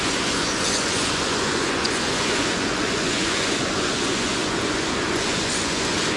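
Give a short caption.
Steady rush of water pouring over a low-head dam spillway and churning below it.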